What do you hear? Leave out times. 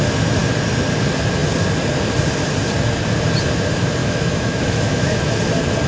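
Steady rush of airflow and engine noise inside an Airbus A321 cockpit on short final approach, with a thin steady whine above it.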